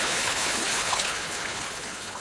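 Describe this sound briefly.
Ocean surf breaking and washing up a sandy beach, a steady rush that fades out gradually to silence.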